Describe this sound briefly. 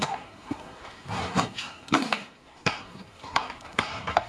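Farrier work on a horse's hoof.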